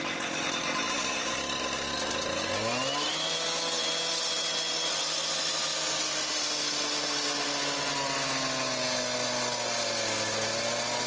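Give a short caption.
Two-stroke gas cut-off saw with a masonry blade cutting into a brick wall.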